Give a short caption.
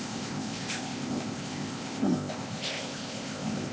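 Steady indoor room noise.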